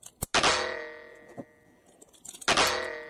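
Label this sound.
clang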